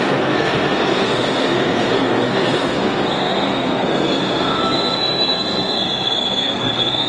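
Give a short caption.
R62 subway train pulling into the station: a steady rumble of wheels on rail.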